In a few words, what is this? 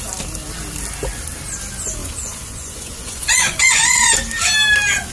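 rooster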